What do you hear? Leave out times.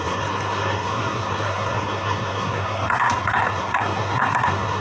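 A metal spoon clinking and scraping against a metal madeleine pan as thick batter is spooned into the shell moulds: light clinks in scattered clusters.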